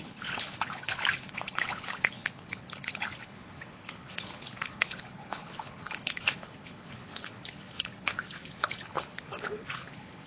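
Hands and feet splashing and squelching in shallow muddy water, a string of short, irregular sloshes, with a steady high-pitched tone behind.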